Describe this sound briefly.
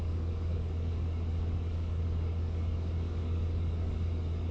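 Helicopter engine and rotors heard from inside the cabin: a loud, deep, steady drone that holds level throughout.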